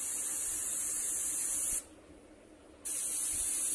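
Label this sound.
airbrush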